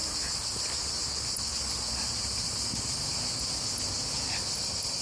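Steady high-pitched insect chorus of summer crickets or cicadas, with a low rumble beneath it. A single brief knock about two and a half seconds in.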